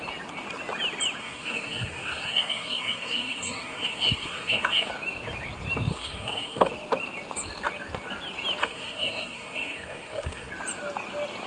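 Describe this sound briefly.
African wild dogs twittering at a kill: a steady stream of short, high, bird-like chirps.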